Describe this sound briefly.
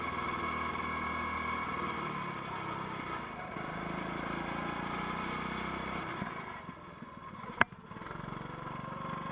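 Go-kart engine running under the driver, its pitch rising and falling as the throttle is worked through the corners. A single sharp knock.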